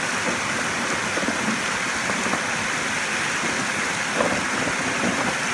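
Shallow creek water running steadily over a low rock ledge in a row of small cascades.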